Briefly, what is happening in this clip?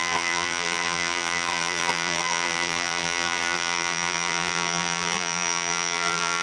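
Cordless drill spinning a circular saw's armature with a file held against the copper commutator, dressing its damaged surface.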